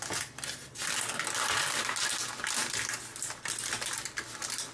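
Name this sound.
knife cutting pie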